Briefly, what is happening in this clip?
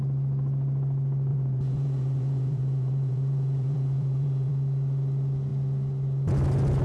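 Steady low drone of an aircraft's engine heard from on board.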